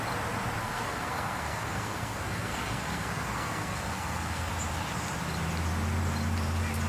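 Outdoor background noise, with a low steady machine-like hum that grows louder about halfway through.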